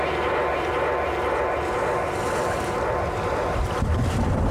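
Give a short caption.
Ambient drone soundscape: a few steady held tones over a rushing, wind-like noise and a low rumble.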